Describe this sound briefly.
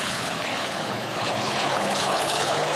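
A pack of super late model stock cars racing on a short oval, their V8 engines running continuously with the pitch rising and falling as the field circles. Several cars sweep past close by, their engine note swooping down as each goes by.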